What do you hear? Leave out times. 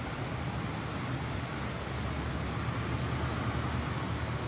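A UD Quester truck's diesel engine runs as the loaded truck drives up a dirt road.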